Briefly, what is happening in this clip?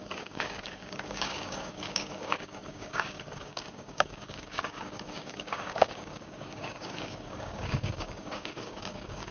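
Footsteps walking over the ground.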